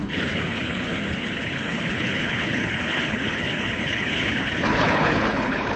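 Toyota Land Cruiser 4x4 driving, a steady engine and road noise. The noise changes abruptly twice, just under half a second in and again about four and a half seconds in.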